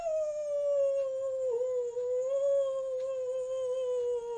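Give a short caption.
A long howl.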